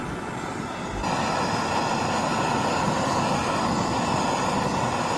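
Gas canister camping stove burner hissing steadily under an aluminium kettle as the coffee water heats, the hiss growing louder about a second in.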